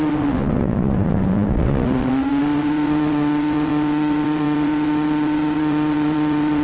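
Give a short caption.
Outlaw 600 racing snowmobile's two-stroke engine running hard at high revs, very loud.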